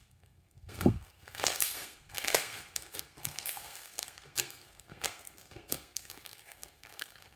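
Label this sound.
slime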